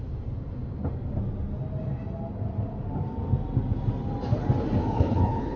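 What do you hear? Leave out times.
A Nagasaki Electric Tramway 3000-series tram with a Toyo Denki IGBT-VVVF inverter, heard from inside the cabin as it gathers speed.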